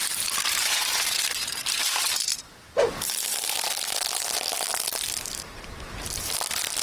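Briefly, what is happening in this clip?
Car tyre rolling slowly over one object after another and crushing it: cracking and crackling as a plastic toy cow, peanut shells and an apple break under the wheel.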